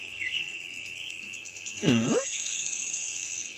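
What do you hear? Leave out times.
Countryside ambience of a steady high insect trill with scattered bird chirps.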